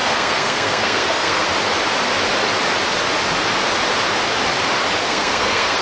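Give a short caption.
Steady, even rushing of running water, such as a forest stream, with no breaks.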